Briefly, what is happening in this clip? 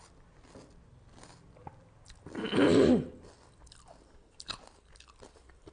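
Close-miked chewing and crunching of a crisp pani puri shell filled with spiced water.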